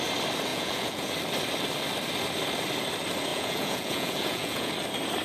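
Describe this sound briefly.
A mini bike's small engine, about 80 cc, running steadily under load while the bike is ridden.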